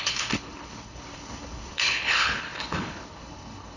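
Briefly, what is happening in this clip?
Steel hand tools knocking and clinking against each other and the axle while a torque wrench is fetched and set up on a pinion nut.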